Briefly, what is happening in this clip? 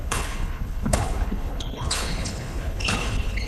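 Badminton racket strikes on a shuttlecock.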